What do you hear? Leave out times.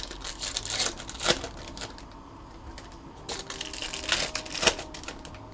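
Foil trading-card packs being torn open one after another.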